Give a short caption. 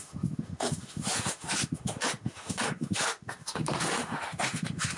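Black packing-foam inserts rubbing and scraping against each other and against the cardboard box as they are pulled loose by hand, in a rapid string of short scrapes.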